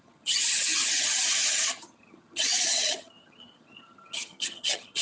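Cordless drill driving a screw through a metal tie-down anchor plate into a wooden trailer deck, in two runs: one of about a second and a half, then a short final burst. A few light clicks follow near the end.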